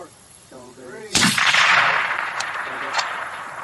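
A spoken countdown, then a single shot from a suppressed, scoped precision rifle about one and a half seconds in. The report echoes and fades over the next two seconds, with two faint sharp ticks as it dies away.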